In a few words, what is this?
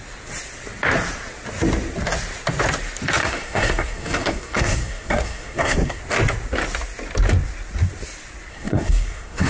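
footsteps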